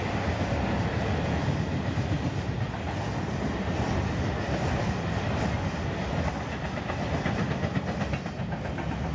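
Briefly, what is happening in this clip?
Covered hopper cars of a long freight train rolling past on a concrete bridge: a steady rumble with continuous wheel clatter on the rails.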